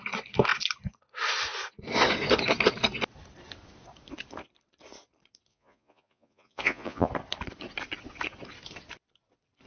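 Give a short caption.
Close-miked eating sounds: noodles of spicy cheese-corn fire noodles being slurped and chewed. The chewing stops and starts several times, with short silent gaps between the stretches.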